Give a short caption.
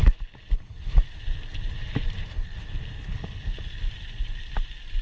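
Scott Scale 960 hardtail mountain bike ridden fast over dirt jumps, heard from a chest-mounted camera: steady rumble of tyres on dirt with wind on the microphone.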